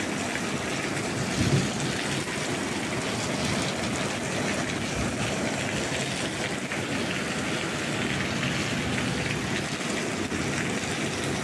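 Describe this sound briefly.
Steady rain falling, an even hiss of drops throughout.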